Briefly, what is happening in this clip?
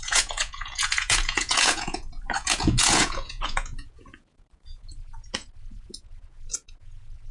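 Foil trading-card pack crinkling and tearing as it is ripped open by hand.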